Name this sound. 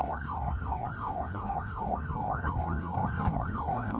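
police siren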